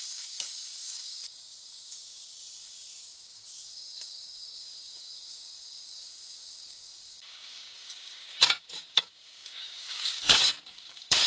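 Steady high insect drone of the rainforest. From about eight and a half seconds in, several loud knocks and scrapes as an Asian elephant bumps and rubs against the camera trap, the two loudest blows a little under a second apart near the end.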